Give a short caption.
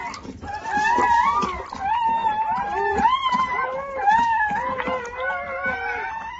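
Dog whining: high-pitched, wavering cries that run almost unbroken.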